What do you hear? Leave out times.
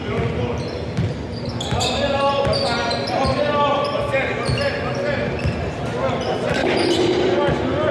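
A basketball being dribbled on a hardwood gym floor, short bounces at an uneven pace, echoing in a large gym, under indistinct voices of players and onlookers.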